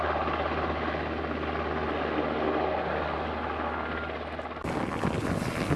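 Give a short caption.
Sikorsky S-70i Black Hawk helicopter, its twin turbines and main rotor running continuously.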